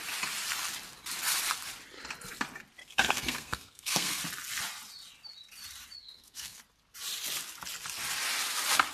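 Debris crunching and scraping in irregular bursts, with a few sharper knocks and a short lull about seven seconds in.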